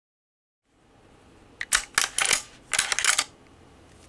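Sharp metallic clicks and clacks in two quick bursts, about a second apart, as a lever-action rifle's lever is worked twice to cycle the action.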